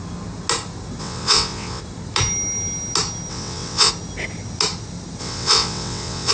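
Mechanical metronome ticking steadily, about 70 sharp ticks a minute.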